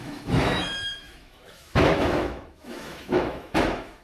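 Several sharp knocks and bangs, the loudest about two seconds in.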